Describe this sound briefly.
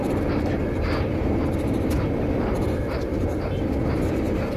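Graphite pencil scratching across paper in short, irregular strokes as lines are sketched, over a steady low background hum.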